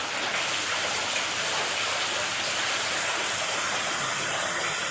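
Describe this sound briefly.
A stream of water falling from a pipe into a fish tank, a steady splashing rush.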